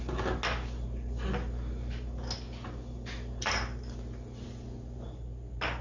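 Scattered light clicks and knocks of plastic and metal parts, with a sliding scrape, as the spring assembly of a slow-rise roller shade is drawn out of its roller tube and set down. About seven sharp ticks come over a low steady hum.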